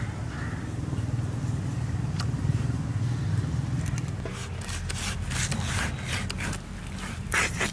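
Outdoor ambience: a steady low rumble, with a bird calling briefly at the start. From about four and a half seconds in comes a series of short rustling and scraping noises, the loudest near the end.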